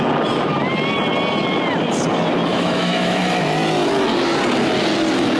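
Several dirt-track Sportsman race cars running at full throttle in a pack, a loud, dense engine noise throughout. The engine pitch rises and falls as the drivers get on and off the throttle through the turns.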